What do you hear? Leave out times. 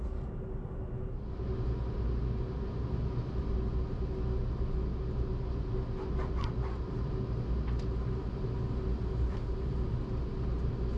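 Running noise heard inside the cabin of a Seibu Laview electric limited express: a steady low rumble of wheels on rail with a constant hum.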